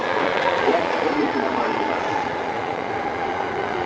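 JR 209 series 500 electric commuter train rolling in along a station platform as it arrives, a steady loud rumble of wheels and running gear with a faint steady whine from its Mitsubishi IGBT-VVVF inverter.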